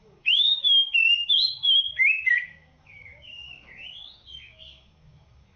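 Female oriental magpie-robin (kacer poci) calling, the call a female gives to draw a male: a quick run of loud, clear whistled notes with swooping pitch for about two seconds, then a softer, lower run of notes that trails off.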